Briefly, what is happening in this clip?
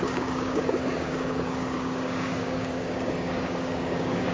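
Small metal-melting furnace running with a steady rushing noise and a constant low hum while aluminium melts in its crucible.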